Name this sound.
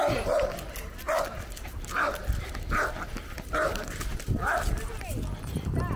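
dog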